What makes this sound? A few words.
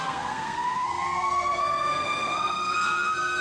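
fire truck siren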